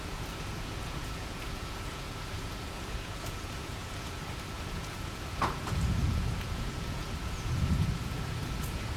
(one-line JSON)
{"title": "Poznan, Sobieskiego housing estate - on the corner", "date": "2015-06-07 10:18:00", "description": "quiet ambience among the apartment buildings after a strong storm. rain drops sliding from leaves, whirring ac units of a nearby discount store, some bird calls, some echoed conversations.", "latitude": "52.46", "longitude": "16.91", "altitude": "102", "timezone": "Europe/Warsaw"}